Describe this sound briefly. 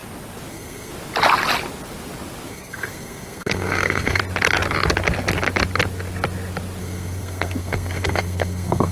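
Clicks, knocks and scrapes of fishing gear being handled aboard a plastic fishing kayak.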